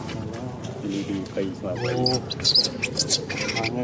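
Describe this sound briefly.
Newborn macaque crying: a run of wavering, high-pitched wails and whimpers. A burst of sharp crackling.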